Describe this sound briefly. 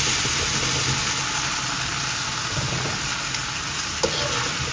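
Cut water lily stems frying with a steady sizzle in a hot metal wok as they are stir-fried with lobster.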